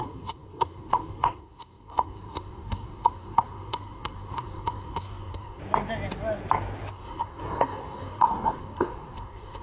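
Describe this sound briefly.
Wooden pestle pounding sliced onion and garlic in a clay mortar.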